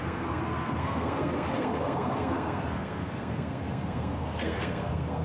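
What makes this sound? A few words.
rumble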